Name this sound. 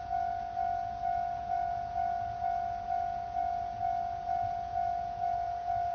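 crossing bell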